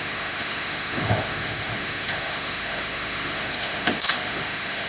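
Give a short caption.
Scattered small clicks and taps of a screwdriver working at the plastic deflection yoke and its clamp on a CRT television's picture-tube neck.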